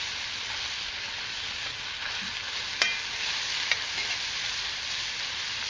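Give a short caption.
Sliced deer steak, bell peppers and onions sizzling steadily in oil in a cast iron skillet while a metal spatula stirs them.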